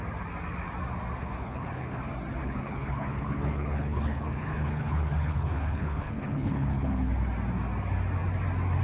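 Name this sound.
vehicle engine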